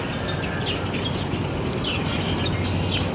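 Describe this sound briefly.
Outdoor ambience with small birds chirping now and then.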